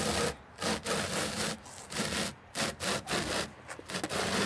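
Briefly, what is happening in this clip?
Cardboard box scraping along asphalt as it is shoved forward in a series of short, uneven pushes.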